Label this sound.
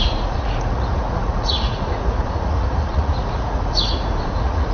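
bird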